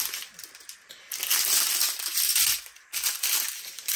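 Plastic bags of diamond painting drills crinkling as they are handled, in several bursts with short quiet gaps between.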